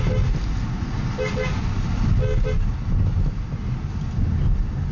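Car horn tapped in short toots: the end of a quick run of them right at the start, then two quick toots about one and a half seconds in and two more a second later. Underneath runs the steady low road and engine rumble heard inside a moving car's cabin.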